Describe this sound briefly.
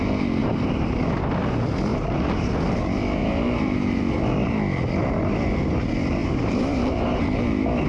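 Dirt bike engine running under load as it is ridden along a trail, rising and falling in pitch again and again with the throttle.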